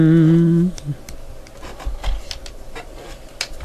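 A man's voice hums one wavering held note for about a second, then a run of small clicks and taps as fingers work a rubber tire onto the plastic wheel of a die-cast model car.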